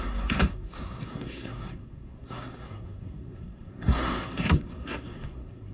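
Trading cards being handled: a few quiet clicks and taps and brief soft rustles as the cards are moved and held up by hand.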